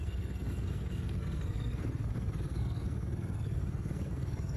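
Steady low rumble of engines: a motorcycle ridden slowly between idling trucks, their engines running close by.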